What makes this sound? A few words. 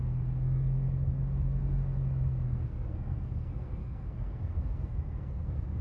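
car engine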